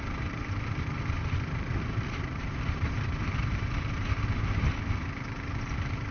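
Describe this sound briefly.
Kawasaki KLR 650's single-cylinder four-stroke engine running steadily as the motorcycle cruises on a paved road, heard from the rider's position.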